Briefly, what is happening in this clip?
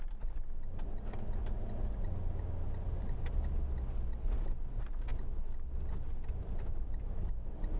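Car being driven, heard from inside the cabin: a steady engine hum over a low road rumble, with the engine note changing pitch a couple of times as the speed changes.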